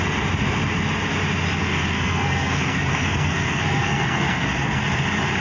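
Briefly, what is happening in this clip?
Caterpillar tracked excavator's diesel engine running steadily as the machine works, an even low drone.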